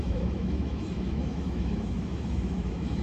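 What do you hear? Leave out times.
Steady low hum and rumble of room background noise, with no speech and no distinct events.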